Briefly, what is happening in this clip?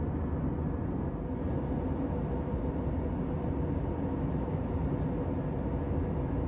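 Steady cabin noise of an Airbus A321 in cruise: the even rush of air and a low engine drone heard from inside the cabin.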